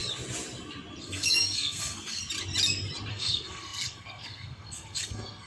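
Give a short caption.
Small birds chirping and calling, with many quick chirps and short calls overlapping throughout.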